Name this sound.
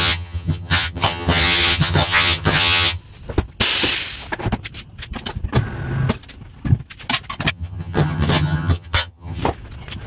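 tire changer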